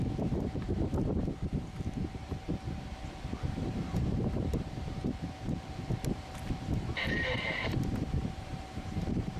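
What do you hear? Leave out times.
Wind buffeting the microphone over the low rumble of an approaching CN diesel freight locomotive.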